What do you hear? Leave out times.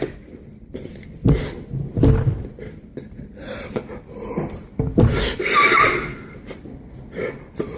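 A man's short, wordless, breathy vocal sounds, coming irregularly one after another in a small room.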